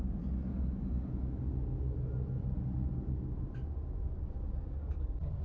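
Car ferry's engines running underway: a steady low rumble with a deep hum. The hum changes a little near the end.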